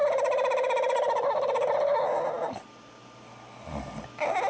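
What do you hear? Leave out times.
A bulldog vocalizing in long, wavering whine-howls, three of them with short pauses between.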